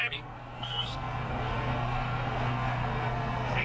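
Duramax V8 turbodiesel pickup cruising at highway speed, heard from inside the cab with the windows down: a steady low engine drone under road and wind noise. A short high squeak cuts in about a second in.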